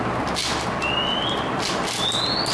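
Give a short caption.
Rapid, irregular plastic clicking of a 4x4 puzzle cube being turned fast during a speed-solve.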